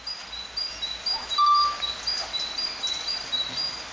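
A bird singing outdoors: a high two-note phrase repeated over and over. About one and a half seconds in, a brief steady whistle-like tone, lower in pitch, is the loudest sound.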